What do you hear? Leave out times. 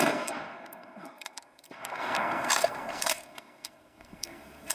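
AR-15 rifle firing single shots at irregular intervals.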